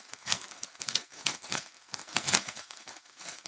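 Foil wrapper of a trading card pack being torn open and crinkled by hand: a quick run of irregular crackles and rips that stops just before the end.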